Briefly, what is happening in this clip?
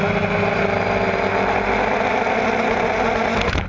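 DJI Phantom quadcopter's motors and propellers running, heard from its onboard camera, the pitch wavering as it manoeuvres.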